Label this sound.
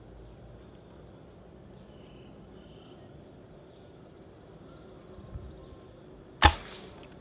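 air rifle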